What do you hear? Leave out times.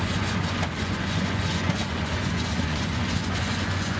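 Sugar beet harvester and beet truck running together: steady diesel engine hum with the rattle of the harvester's elevator as it loads beets into the truck.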